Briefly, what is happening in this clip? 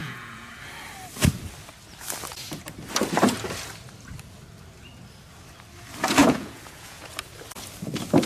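Knocks and thuds of cover being flipped: boards and a sheet of rusty painted scrap lifted and dropped on the ground.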